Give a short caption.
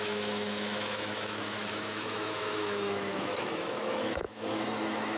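Morphy Richards Ultralight bagged upright vacuum cleaner running steadily as it is pushed over carpet, sucking up fine gritty dirt: a steady motor hum over the rush of air.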